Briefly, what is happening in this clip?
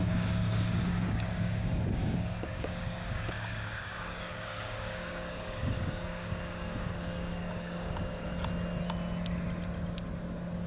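Light sport aircraft's single propeller engine running at full take-off power, a steady drone with a low hum.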